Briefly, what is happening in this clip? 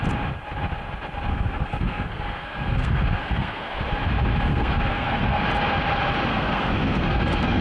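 Jet airliner engines running close by.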